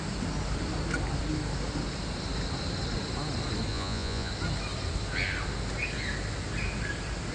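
Night insect chorus: a steady high-pitched drone, with a few brief faint sounds over the second half.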